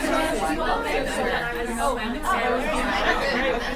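Chatter of a roomful of people talking at once, many overlapping voices with no one voice standing out.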